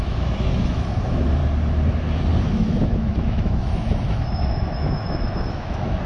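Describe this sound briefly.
Scania city bus engine running as the bus drives along.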